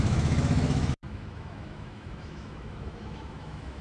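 A motor or engine running with a fast, even pulse. It cuts off suddenly about a second in, and only quieter background noise follows.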